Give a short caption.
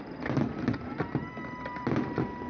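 Aerial fireworks bursting overhead: a handful of sharp bangs.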